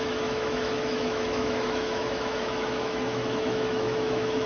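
Steady hum of a powered-up CNC milling machine standing idle, with a constant mid-pitched whine.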